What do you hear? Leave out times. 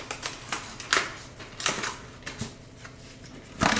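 Kitchen wrap (baking paper and foil) being handled and unfolded: scattered crinkles and crackles.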